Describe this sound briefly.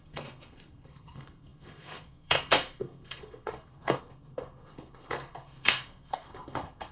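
Plastic shrink-wrap being torn and crumpled off a hockey card box, and the box being handled and opened.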